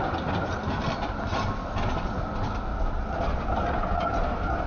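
Tram running along its track: a steady rumble of wheels on rails, with sharp clicks and rattles as it rolls.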